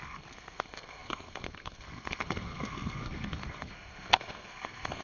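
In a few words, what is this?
bicycle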